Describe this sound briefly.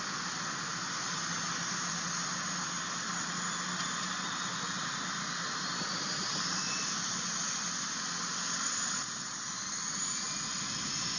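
Airbus A320 jet engines running steadily with a high whine as the airliner rolls along the runway.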